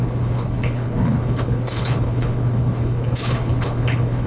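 Wet mouth sounds of eating crab in sauce: irregular lip smacks and chewing clicks, the sharpest about two seconds in and again about three and a half seconds in, over a faint steady low hum.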